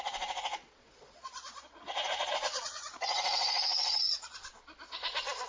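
Goats bleating: about five quavering calls one after another, each lasting half a second to a second.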